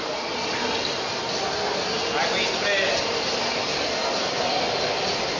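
Steady background hum of a covered urban forecourt, with faint, indistinct men's voices around the middle.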